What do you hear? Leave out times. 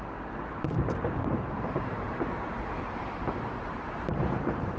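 Aerial fireworks shells bursting.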